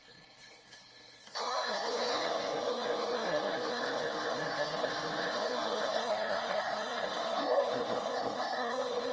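Servonaut SMB sound module on a 1/12-scale RC Caterpillar 336GC excavator, playing a simulated diesel engine through its speaker. It comes on suddenly about one and a half seconds in and then runs steadily, its pitch wavering a little in the second half as the arm and bucket work.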